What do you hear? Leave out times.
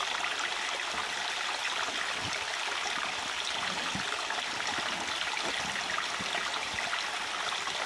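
Shallow rocky forest stream running over stones, a steady rush of water.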